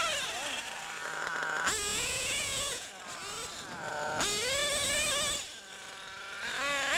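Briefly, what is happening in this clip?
Modified O.S. .28 two-stroke nitro engine in a Mugen MBX-5T RC truggy running hard under repeated throttle bursts, its pitch climbing and falling with each burst. Short quieter lulls come between runs.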